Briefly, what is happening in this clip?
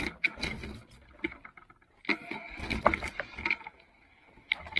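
Fat-tyre e-bike moving over a slippery, muddy track: three irregular bursts of knocks, rattles and wet squelching, with quieter gaps between them.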